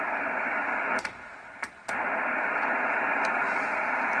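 Yaesu FR-101S shortwave receiver giving out steady hiss from its speaker, tuned in lower sideband to an empty 40-meter band with no signals to be heard. A little over a second in, the hiss drops away for about a second, with a few clicks, then comes back.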